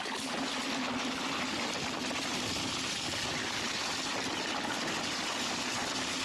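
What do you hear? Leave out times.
Outstorm Z80 dual-motor electric scooter riding over a wet, snowy trail: a steady hiss and spray of tyres through slush and puddles, with a faint steady hum underneath.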